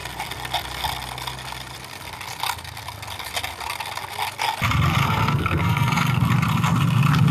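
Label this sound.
engine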